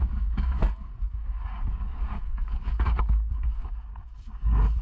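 Motocross bikes idling under a heavy, low rumble of wind buffeting the helmet-mounted camera's microphone, with a few sharp clicks.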